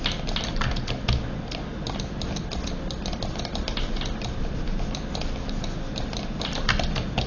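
Computer keys clicking faintly in irregular runs of taps, several a second, stopping shortly before the end.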